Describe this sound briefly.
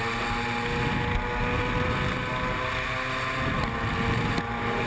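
Racing sidecar outfit's engine at full throttle, heard onboard: its pitch climbs steadily and drops sharply at each upshift, several times over.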